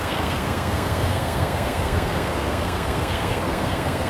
石頭埔, 淡水區, New Taipei City - Bird and wave sounds
Sound of the waves, Bird sounds, ruins
Zoom H2n MS+XY